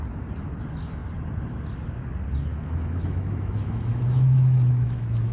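Steady low outdoor rumble with a passing vehicle's engine hum that swells about four and a half seconds in and fades again, and faint ticks of footsteps on pavement.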